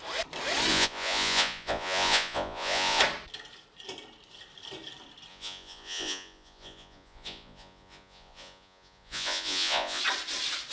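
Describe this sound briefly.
Cordless drill driving the spoke nipples onto a bicycle rim in repeated short trigger runs, its motor whine rising and falling with each run.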